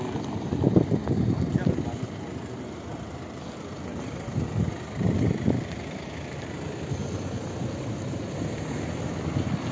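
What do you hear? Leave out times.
Street sounds on a cobbled square.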